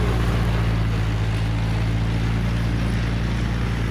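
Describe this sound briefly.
1960 International Harvester Cub Lo-Boy's four-cylinder engine running steadily under load while mowing in first gear with the mower deck engaged.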